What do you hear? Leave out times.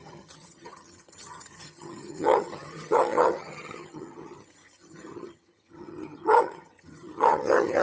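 Kangal shepherd dogs barking.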